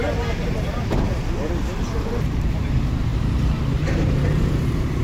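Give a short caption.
Bystanders' voices at a roadside over a steady low rumble of vehicle engines and traffic.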